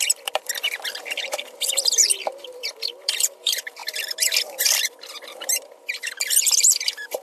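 Soft, irregular rustles and crackles of a paper card being handled, with faint wavering squeaks underneath.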